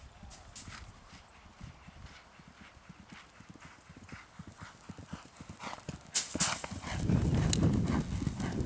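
Hoofbeats of a racehorse galloping on turf. They are faint at first and grow much louder from about seven seconds in as the horse comes close. A couple of sharp knocks come just before the loud part.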